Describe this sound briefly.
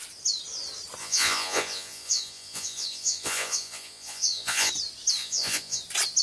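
Sharp knocks and scrapes of a trowel on concrete blocks being laid in mortar.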